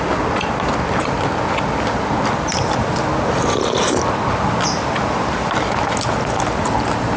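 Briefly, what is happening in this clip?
Close-miked chewing and mouth sounds of someone eating papaya salad, with scattered sharp clicks of a metal spoon against the plate.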